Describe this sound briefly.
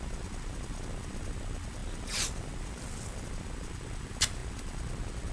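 White athletic tape being torn and pulled off the roll during foot taping.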